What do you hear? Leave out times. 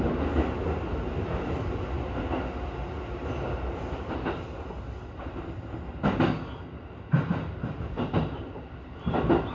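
Electric commuter train running along the track, heard from inside the front car.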